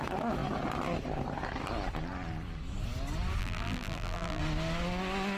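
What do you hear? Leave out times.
Volkswagen Polo GTI R5 rally car's turbocharged four-cylinder engine accelerating hard, its pitch climbing.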